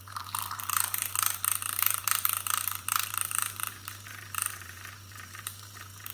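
Battery-powered handheld milk frother whirring with a fast, rattling buzz as its wire whisk spins in a glass beaker of water, dissolving hyaluronic acid powder. It stops about a second before the end, followed by a couple of light clicks.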